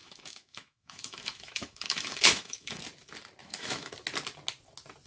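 Shiny foil bag crinkling and crackling as it is pulled open by hand, in irregular sharp crackles with a short pause about a second in and the loudest crackle about two and a half seconds in.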